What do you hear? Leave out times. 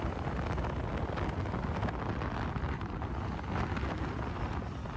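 Wind buffeting the microphone on a moving two-wheeler, with its engine and the passing traffic running underneath. A few brief high tones come through now and then.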